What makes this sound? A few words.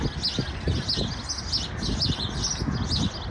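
house sparrow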